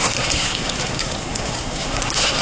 FAVU, údolní, Brno, Česká republika - DESTRUKCE - studentský workshop
záznam z dílny na FAMU o konstruktivní destrukci. verze 1.